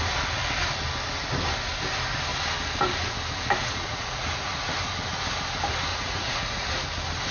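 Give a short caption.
Wooden spatula stirring and scraping grated coconut cooked with jaggery in a non-stick wok, with a steady light sizzle.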